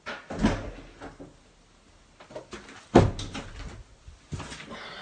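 Glass-paned outhouse door being opened with a clunk about half a second in. A large wooden slab is then handled through the doorway: a loud knock about three seconds in, a few lighter knocks, and rustling near the end.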